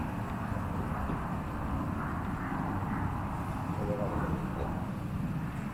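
Steady low outdoor rumble with no distinct event.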